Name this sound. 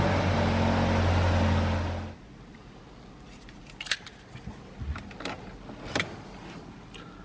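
car engine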